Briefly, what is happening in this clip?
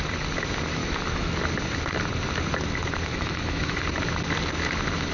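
Heavy rain, many drops striking close to the microphone as a dense stream of ticks over a steady hiss.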